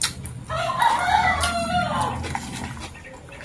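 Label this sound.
rooster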